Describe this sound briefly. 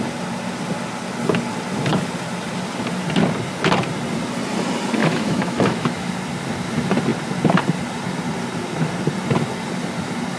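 Automatic car wash heard from inside the car: a steady machinery hum.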